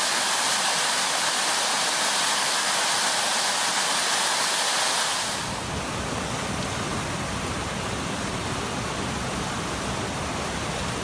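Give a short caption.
Brown floodwater of the James River gushing through a gap in a stone wall, a bright steady hiss.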